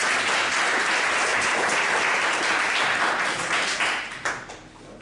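Audience applauding, dying away about four and a half seconds in.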